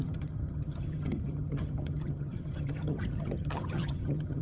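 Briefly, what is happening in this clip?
Wind rumbling on an action camera's microphone aboard a drifting plastic fishing kayak.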